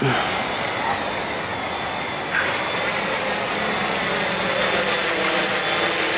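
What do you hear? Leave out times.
Walkera Hoten-X quadcopter's four electric motors and propellers buzzing in flight, the pitch wavering as the rotor speeds change.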